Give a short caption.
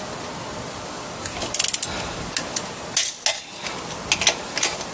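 Click-type torque wrench tightening lug nuts to 140 ft-lb: repeated sharp clicks and metallic clinks of the wrench and socket on the nuts, in several short bursts.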